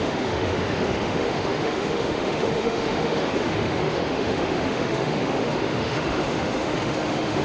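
Steady, even background roar of a busy exhibition hall, with no distinct engine note or knocks standing out.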